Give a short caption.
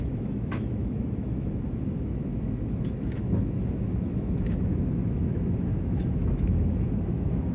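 Steady cabin noise inside an Airbus A319-112 in flight: the hum of its CFM56-5B turbofan engines and the airflow along the fuselage, heard from inside the cabin.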